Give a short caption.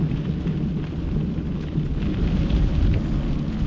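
Wind rumbling and buffeting over the microphone of a camera carried on a moving mountain bike, with scattered faint clicks.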